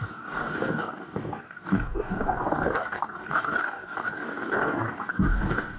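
Soaked canvas tarp being pushed and squeezed by gloved hands in a plastic tub of dye water: irregular sloshing and squelching of water.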